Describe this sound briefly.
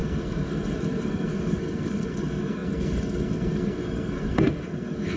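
Crab shells being pried open and handled over a cooking pot.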